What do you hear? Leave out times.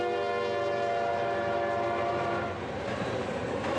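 A Norfolk Southern freight locomotive's multi-chime air horn sounds several short blasts.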